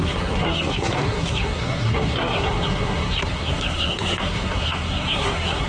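Young chicks peeping, many short high chirps in quick succession, with scattered knocks and scuffs as a wooden chick cart is pushed over wood-chip mulch.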